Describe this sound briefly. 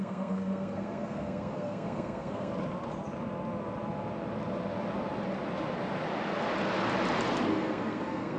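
Road traffic.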